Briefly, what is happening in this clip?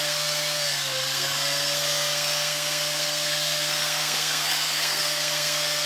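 An electric motor running loudly at a steady pitch with a constant hiss.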